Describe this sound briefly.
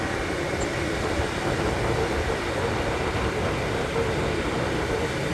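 Steady wind rush and road noise from riding a motorbike, with its engine running underneath.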